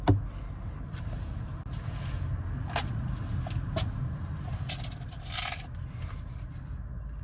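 Handling noise of small hard parts: a few sharp clicks and knocks, the loudest about half a second in, and a short scrape about five and a half seconds in, over a low steady rumble.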